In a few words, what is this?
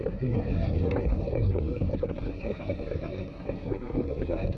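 water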